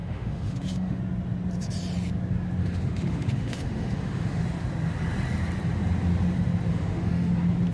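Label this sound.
fishing line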